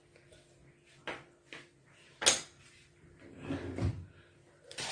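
A few scattered clicks and knocks of a steel mixer-grinder jar and kitchen utensils being handled on a stone counter, the loudest a sharp knock about halfway through, with a duller scrape a little later.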